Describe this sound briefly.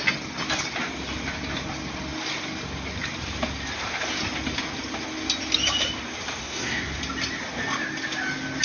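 KATO demolition excavator running, its hydraulic crusher jaw crunching and breaking concrete rubble.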